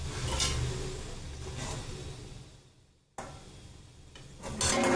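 Slotted steel spoon scraping and clinking in a kadhai of hot ghee as fried batti pieces are lifted out. The sound drops out briefly about three seconds in, and a loud, short metallic clatter comes near the end.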